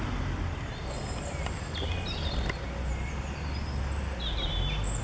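Small birds chirping in short, scattered calls over a steady low background rumble.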